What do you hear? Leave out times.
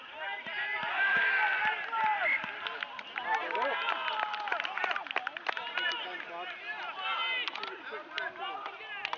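Shouting and calling voices of rugby league players and touchline spectators during play, too distant or overlapping to make out words.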